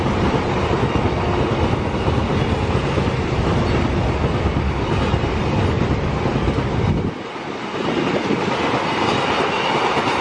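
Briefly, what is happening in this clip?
Double-stack container freight train rolling past close by, a loud, steady noise of wagon wheels running on the rails.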